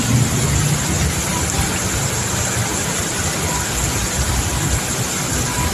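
Heavy rain pouring onto a flooded street: a steady, even noise of rainfall and water.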